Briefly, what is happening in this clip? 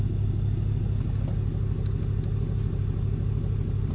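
Pickup truck's engine and true dual exhaust running with a steady low rumble.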